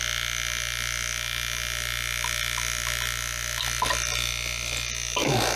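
Mini-fridge refrigeration compressor running as a vacuum pump, a steady low hum, with a few light clicks from the brass manifold and hose being handled and a short handling noise near the end.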